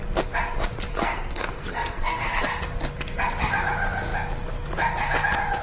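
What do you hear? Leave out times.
Close-miked eating of rice and curry by hand: wet chewing and lip-smacking clicks in quick succession.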